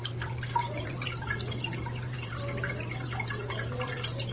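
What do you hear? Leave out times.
Cast stone tabletop bowl fountain running: water bubbling up from its small spout and trickling down with irregular drips, over a steady low hum.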